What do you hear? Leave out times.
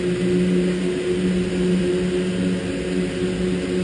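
Electric go-kart's motor whining under way.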